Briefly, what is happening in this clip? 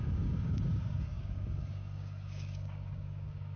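Small diesel engine of a 26 hp Farmtrac tractor running hard and rough.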